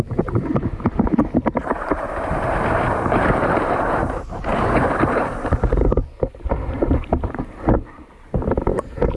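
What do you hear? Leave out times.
Muffled water noise and low rumble picked up by a camera submerged in a stream inside an eel trap, with scattered knocks and bumps as the camera shifts against the mesh.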